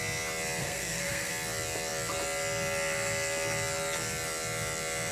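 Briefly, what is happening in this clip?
Corded electric dog clippers running with a steady hum as they are worked through a shih tzu's coat.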